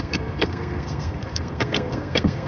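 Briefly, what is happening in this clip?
Irregular clicks, taps and knocks of a thin metal line being handled and pressed into the plastic clips of a radiator fan shroud, with a few brief metallic rings.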